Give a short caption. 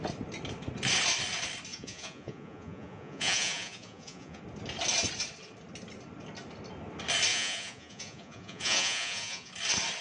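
Hand metalworking on steel at a bench: a quick run of clinking taps.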